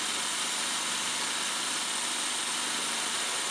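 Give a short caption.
A 220 V electric power drill running continuously, spinning a flycutter in a lathe milling fixture as it cuts across an aluminium bar: a steady high-pitched motor whine over a constant rushing cutting noise.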